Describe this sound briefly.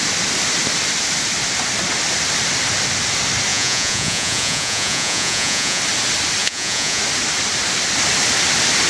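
Torrential rain driven by downburst winds: a dense, steady roar of rain, with gusts now and then buffeting the microphone in low rumbles.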